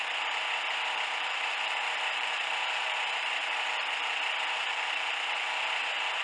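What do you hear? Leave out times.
A steady, even mechanical noise.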